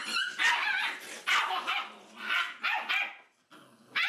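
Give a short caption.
Eight-week-old Rottweiler puppies play-fighting, giving a rapid string of short, sharp barks and yips mixed with growls.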